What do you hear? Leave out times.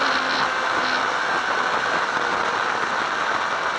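Sport motorcycle heard through its onboard camera.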